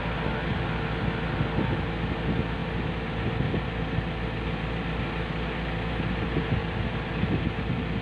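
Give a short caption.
JCB backhoe loader's diesel engine running steadily at low revs as the machine works with pallet forks on its front loader.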